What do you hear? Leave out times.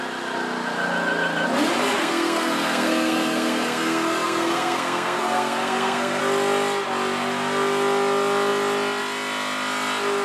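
Ford Mustang doing a burnout: the engine is revved hard while the rear tyres spin and smoke.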